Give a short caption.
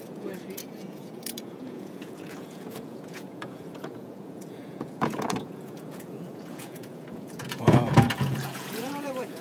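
Water sloshing and lapping against the side of a small open fishing boat as a big sea bass is hauled up alongside the hull by hand. A few sharp knocks and splashes break in.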